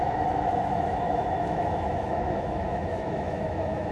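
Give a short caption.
SkyTrain Mark II car running on its elevated guideway, heard from inside: a steady wheel rumble under the whine of its linear induction motor, which slowly falls in pitch as the train slows.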